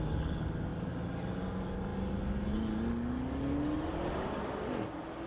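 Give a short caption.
BMW M5 F90's twin-turbo V8 accelerating hard from a standing start.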